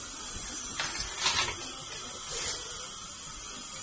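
Steady hiss with scattered rustles and a few soft knocks, from a camera being carried and rubbing against clothing.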